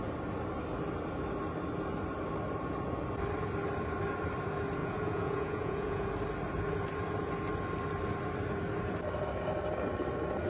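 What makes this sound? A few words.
wet grinder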